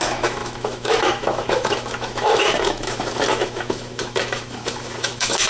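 Small metallic clicks and clinks of pliers turning a nut and washer off the sound jack on a projector's side cover, a few scattered taps with a quicker cluster near the end.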